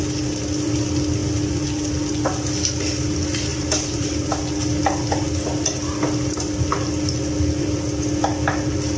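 Minced pork sizzling as it fries in a nonstick pan. From about two seconds in, a wooden spatula stirs it, clicking and scraping against the pan now and then. A steady low hum runs underneath.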